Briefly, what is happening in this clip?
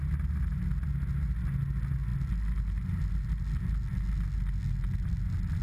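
Steady low rumble of a fast sled run down a packed snow trail.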